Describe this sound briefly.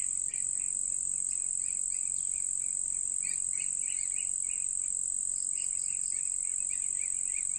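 Insects droning loudly in a steady, very high-pitched tone.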